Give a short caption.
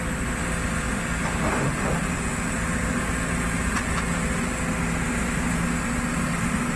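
Diesel engines of hydraulic excavators running with a steady, even drone.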